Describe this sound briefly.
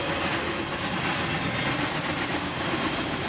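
Piggyback freight train of flatcars carrying highway semi-trailers rolling past: a steady rumble of steel wheels on the rails with repeated clicks as the trucks pass.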